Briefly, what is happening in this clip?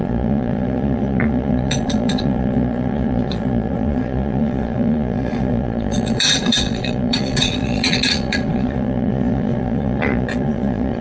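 A spoon clinking and scraping against a ceramic dish of wet cat food.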